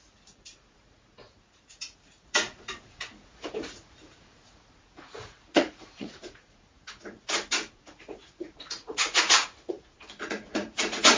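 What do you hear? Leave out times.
Irregular clicks, scrapes and light knocks as IKEA KRABB mirror panels and their mounting clips are handled and adjusted against the wall.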